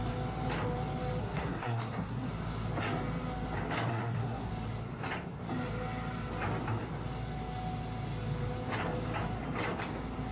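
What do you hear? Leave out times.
Sany SY155C Pro hydraulic excavator's diesel engine running under working load while the boom, arm and bucket are worked.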